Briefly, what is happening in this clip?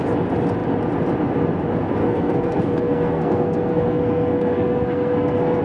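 Airbus A320 cabin noise on approach: the steady sound of the jet engines and the airflow over the fuselage, heard from inside the cabin, with a constant humming tone running through it.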